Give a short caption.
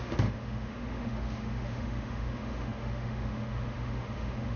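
Steady low mechanical hum.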